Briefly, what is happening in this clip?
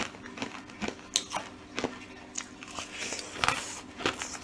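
Chewing and crunching mouthfuls of crushed coloured ice.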